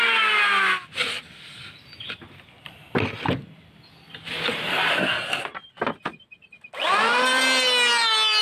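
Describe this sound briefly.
Electric hand planer running as it planes a teak board.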